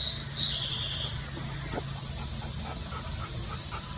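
A dog rummaging through brush and cut tree limbs: faint rustling and scattered twig crackles. A few short, high chirps sound in the first two seconds.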